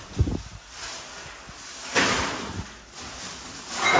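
Plastic bin bag rustling as a dustpan of swept floor debris is emptied into it, with a short knock about half a second in and a louder rustle of debris going into the bag a couple of seconds later.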